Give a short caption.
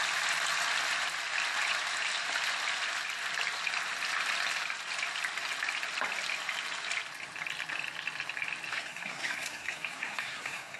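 Chicken pieces sizzling in hot oil in a frying pan.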